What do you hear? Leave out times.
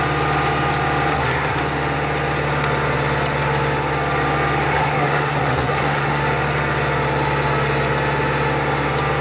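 Tractor diesel engine running steadily under load while pulling a reversible mouldboard plough, heard from the cab.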